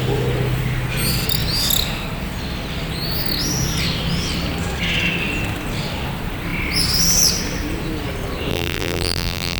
Soundscapes > Urban
20250521 Castelbuono morning pt3
recorded with an Oppo A9 mobile phone between 7:20 and 7:30 a.m. in Piazza Margherita in Castelbuono (PA) on 22 March 2025. The chirping of swallows can be heard. The cries of blackbirds, pigeons and other birds. A few cars pass through the square. One hears the voices of passers-by in the distance. Meowing of stray cats. Employees of the bakery overlooking the square move chairs and tables. The bell of the clock tower strikes the hours.
town, freesound20, birds